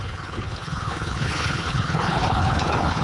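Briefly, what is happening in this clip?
Wind buffeting a handheld phone's microphone outdoors.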